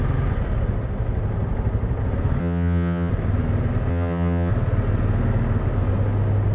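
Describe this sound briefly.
Honda CRF300 Rally's single-cylinder engine running as the bike is ridden slowly up a ramp and along a ferry's vehicle deck.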